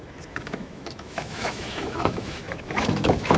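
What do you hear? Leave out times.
A heavy fabric friction pad being spread over a cruise missile's body and strapped down: irregular rustling and scraping of the pad material, with scattered knocks and clicks from the straps and fittings.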